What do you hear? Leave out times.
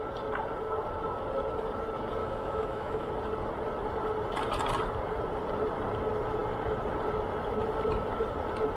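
A bicycle in motion on a paved trail: a steady mechanical whir with a constant hum from the drivetrain and tyres, broken by a few brief louder rattles or bumps.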